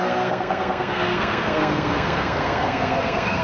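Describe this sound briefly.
BMW M3 race car's engine on a slalom run, revving up and falling back again and again as the car accelerates and brakes between the cones.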